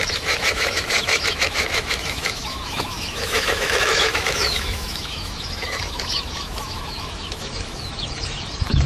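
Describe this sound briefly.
Hens foraging in grass close by: soft clucking calls with busy pecking, scratching and rustling of the grass.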